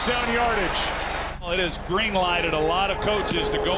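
A man's voice, football TV broadcast commentary from the game highlights, playing at low level under the reactor's microphone.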